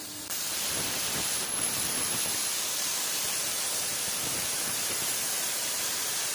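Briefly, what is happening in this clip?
Hypertherm MaxPro200 plasma torch on a CNC gantry table cutting steel plate: the plasma arc makes a loud, steady hiss.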